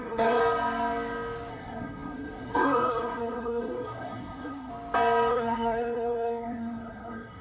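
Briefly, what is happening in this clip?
Church bells in a bell tower ringing.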